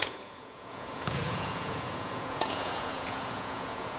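Two crisp badminton racket strikes on a shuttlecock, about two and a half seconds apart, in a rally across the net.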